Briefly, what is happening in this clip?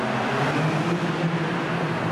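Toyota Celica GT-S 2ZZ-GE four-cylinder engine running and revving in several rising sweeps as the car drives around a concrete parking garage.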